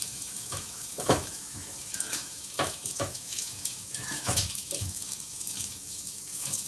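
Eggs and sausage sizzling faintly on an electric grill plate, a steady hiss. A few light clicks and scrapes of a wooden spatula against the plate come through it.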